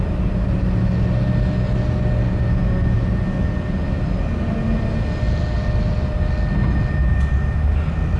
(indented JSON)
{
  "title": "Niehler Hafen, container harbour, Köln - early evening harbour ambience",
  "date": "2013-07-18 18:45:00",
  "description": "a few steps ahead\n(Sony PCM D50, DPA4060 AB60cm)",
  "latitude": "50.98",
  "longitude": "6.98",
  "altitude": "44",
  "timezone": "Europe/Berlin"
}